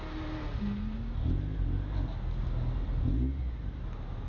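Car engine running with a steady low exhaust rumble, revving up briefly twice.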